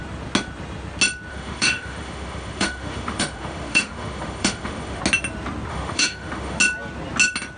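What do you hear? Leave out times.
Hand hammer striking a red-hot steel cleaver blade on an anvil.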